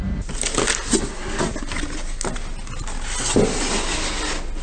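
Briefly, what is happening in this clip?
Corrugated cardboard panels being handled and folded together.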